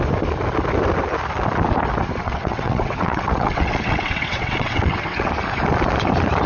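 Dump truck's diesel engine running, with wind buffeting the microphone.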